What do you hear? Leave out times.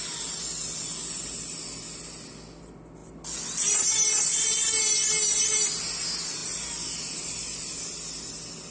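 Dental lab handpiece with a bur grinding the edge of an acrylic orthodontic retainer plate.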